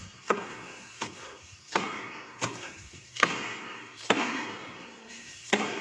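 Cleaver chopping spring onion on a plastic cutting board: about eight separate chops, roughly one a second, each a sharp knock of the blade on the board, some followed by a short scrape.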